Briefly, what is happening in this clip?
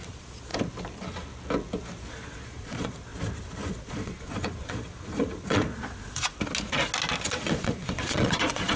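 Hand screwdriver clicking and ticking on the screws and sheet-metal housing of an RV furnace as fasteners are backed out, with scattered small knocks and rattles of metal parts.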